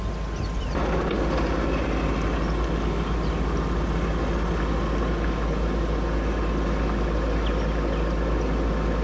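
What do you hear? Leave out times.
Steady hum of an idling vehicle engine.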